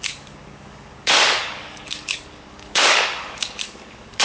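Three sharp pistol shots of .22 long rifle shotshells, about a second and a half apart, each with a short echo. Between them come lighter clicks of the semi-automatic pistol's action being worked by hand, because the shotshells don't cycle it.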